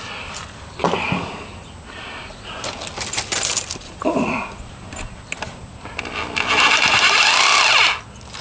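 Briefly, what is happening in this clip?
Bosch Bulldog rotary hammer drilling into a concrete wall.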